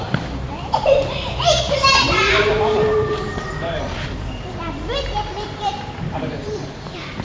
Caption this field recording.
It was Sunday morning during the Corona time. Kids were playing carefree in their universes. Parents were sitting next by chatting among themselves. Recorded with Zoom H2n.